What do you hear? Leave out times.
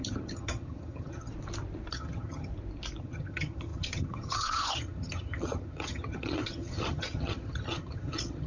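A person chewing a mouthful of fried potato.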